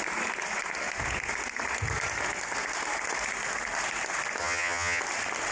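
Audience applauding, a dense steady clapping with single sharp claps standing out above the rest.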